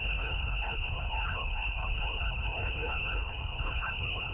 Tiny Marsh, Tiny, Ontario - Tiny Marsh in the Evening
Tiny Marsh, Tiny, Ontario - May 14, 2019
Best heard through headphones.
Marsh sounds in the evening (9:30pm) Rural marsh with Canada Geese, Peepers. Jet flies overhead. Mics placed 0.5 Km into the marsh on a dike in open area. Natural reverb from trees surrounding open water. Road noise 2Km away. Recorded with ZoomF4 with UsiPro Omni mics. No post processing used of any kind. I am a beginner and looking for CC.
ON, Canada